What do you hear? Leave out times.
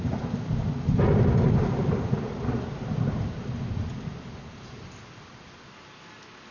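Thunder rumbling over steady heavy rain.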